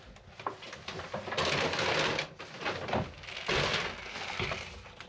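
Paper shopping bags rustling and being set down on the floor, then a sharp clunk from an inner glass-panelled door being pulled open by its handle about three and a half seconds in.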